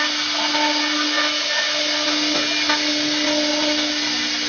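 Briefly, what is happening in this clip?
CNC router spindle running a profile bit through a wooden panel: a steady whine over the hiss of the cut, swelling slightly now and then as the cutter moves along.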